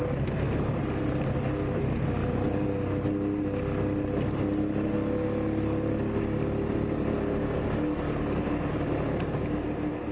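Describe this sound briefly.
ATV engine running at a steady cruising speed along a rough dirt trail, heard from on board, with a rushing noise beneath the engine note.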